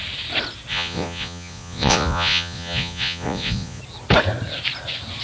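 Bare feet thudding on dry grassy ground: a sharp thump about one and a half seconds in and another about four seconds in, the second the landing of a backflip, with soft footfalls between.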